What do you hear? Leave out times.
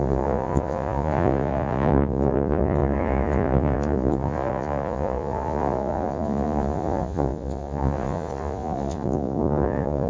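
Wind rushing over the camera's microphone while skiing downhill, mixed with skis running over snow.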